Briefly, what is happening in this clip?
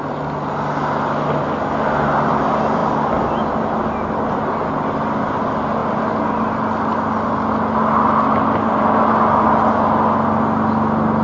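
Rockwell Commander 114's single six-cylinder piston engine and propeller droning overhead, growing steadily louder as the aeroplane approaches.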